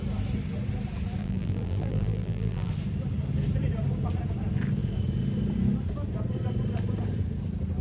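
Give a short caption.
A large knife chopping yellowfin tuna on a wooden chopping block.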